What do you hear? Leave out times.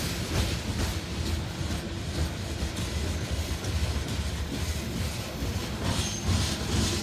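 Steel coal hopper cars of a freight train rolling past: a steady low rumble of wheels on rail with repeated clicks and clacks as the wheels cross rail joints.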